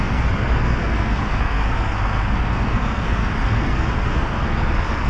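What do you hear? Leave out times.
A car driving on wet city roads in the rain: a steady hiss of tyres and rain over a low road and engine rumble that swells a little now and then.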